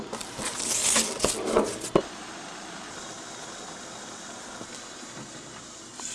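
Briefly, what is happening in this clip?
A stainless stovetop kettle and glass mugs being handled: a string of irregular knocks and clatters.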